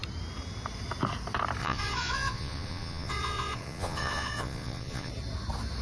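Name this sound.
ESC beeps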